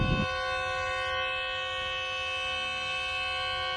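GEU40 diesel locomotive's horn sounding one long, steady blast of about four seconds, ending sharply near the end.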